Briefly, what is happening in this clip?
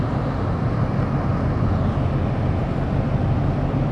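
Steady low drone of a large container ship's engines as the ship passes close by, with an even rushing noise over it.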